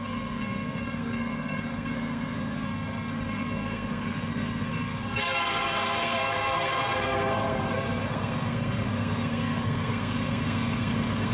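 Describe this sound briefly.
Diesel freight locomotive, EMD GP39E BNSF 2911, running under power and growing louder as it approaches, its air horn sounding long, long, short, long: the standard warning for a level crossing.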